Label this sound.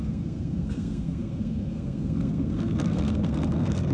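jet engine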